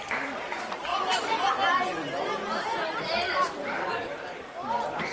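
Chatter of spectators: several voices talking at once and overlapping, none standing out as clear words.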